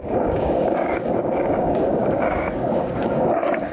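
Skateboard wheels rolling steadily over a paved path, a continuous rumbling hiss with a few faint clicks.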